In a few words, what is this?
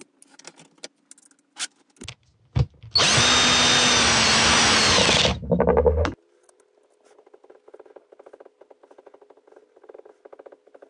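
power tool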